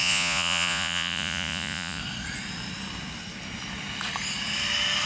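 Two electric RC buggies, a Team Associated Reflex 14B and a WLtoys A959-B, racing on asphalt: their motors whine, the pitch rising and falling as the throttle changes, over a low rushing noise.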